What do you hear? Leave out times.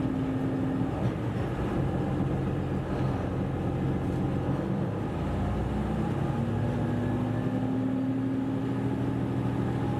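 KiHa 127 series diesel railcar under way, its diesel engine note rising.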